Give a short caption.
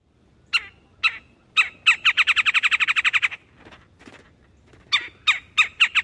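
Recorded red-bellied woodpecker sounds played in turn. First come short call notes and drawn-out "kwur" calls.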